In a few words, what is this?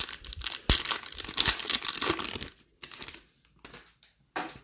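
foil wrapper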